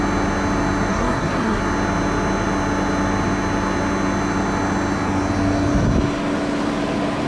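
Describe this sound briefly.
Daikin E-series inverter air conditioner outdoor units running: a steady hum with several held tones from the compressors over the rush of the fans' airflow.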